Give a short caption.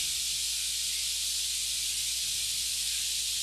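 Steady background hiss of a phone microphone recording, with no speech.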